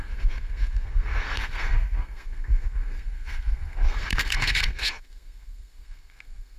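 Rumbling, scraping handling noise on a body-worn action camera as its wearer scrambles over rock, with a sharp knock about one and a half seconds in and a cluster of sharp knocks around five seconds, then it quietens.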